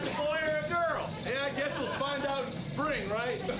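A person's voice making unintelligible, wordless sounds that rise and fall in pitch.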